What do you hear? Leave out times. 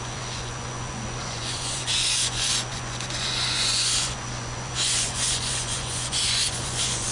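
A dry drawing stick scratching and rubbing across a sheet of paper on a drawing board, in short irregular strokes as lines are sketched. A steady low hum runs underneath.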